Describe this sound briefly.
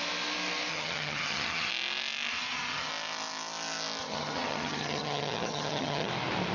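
A third-generation Chevrolet Camaro and a turbocharged Mitsubishi Lancer Evolution launching side by side in a drag race, their engines rising in pitch under full acceleration.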